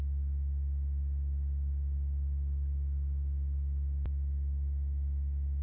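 Loud, steady low drone of a passenger aircraft cabin in flight: engine and airflow noise, with one sharp click about four seconds in.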